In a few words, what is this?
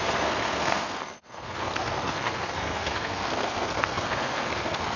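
rain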